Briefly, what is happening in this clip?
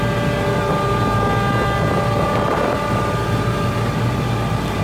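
Portable fire pump engines running steadily at high throttle while their hoses discharge water, a continuous low hum.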